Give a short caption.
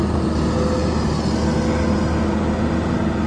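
John Deere 310SJ backhoe loader's diesel engine running steadily under load while the backhoe digs soil, with a few sharp knocks from the bucket and boom.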